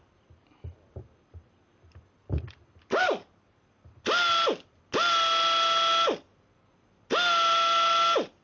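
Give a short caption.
Compressed air blowing out of the air hose's regulator and gauge fitting in six whistling blasts.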